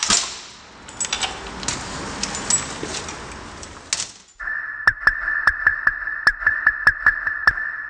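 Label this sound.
keys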